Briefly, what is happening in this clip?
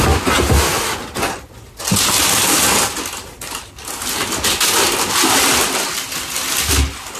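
Cardboard shoe box and tissue paper being handled as boots are unpacked.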